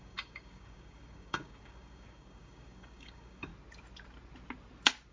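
Kitchen prep sounds at a glass mug of sauce: a few scattered sharp taps and clinks on the glass and small liquid drips as ingredients go in and a wooden spoon stirs them. The loudest is a single knock near the end.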